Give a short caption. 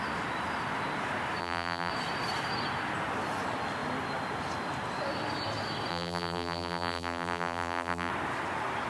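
Steady background noise of a railway station platform with no train passing.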